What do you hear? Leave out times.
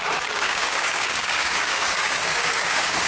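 Studio audience applauding, dense and steady clapping.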